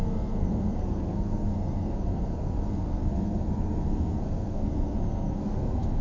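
Steady low rumble of a car's road and engine noise, heard from inside the cabin while driving.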